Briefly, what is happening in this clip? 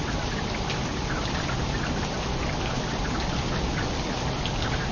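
Steady rain falling onto a water surface: a dense, even hiss dotted with many small drop splashes.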